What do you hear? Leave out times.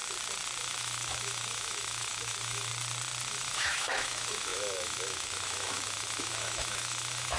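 Martial arts practice on foam mats: a few short thumps and slaps from bodies and uniforms.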